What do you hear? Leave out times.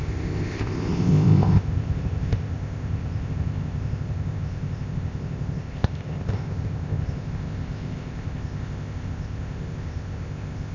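Vehicle engine idling steadily.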